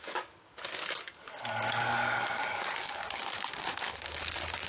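Plastic snack packaging crinkling and rustling as it is handled, growing louder about one and a half seconds in.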